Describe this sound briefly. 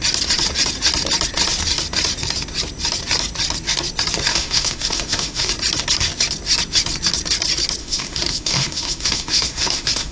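Metal spoon stirring a glue-and-water mixture hard inside a plastic cup: quick, continuous scraping and rubbing strokes against the cup's sides.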